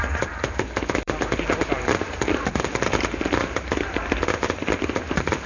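Aerial fireworks barrage: shells bursting in rapid, overlapping succession, a dense run of bangs and crackle with no pause.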